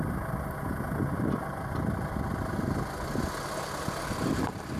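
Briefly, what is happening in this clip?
Mitsubishi Colt Diesel dump truck's diesel engine running under load.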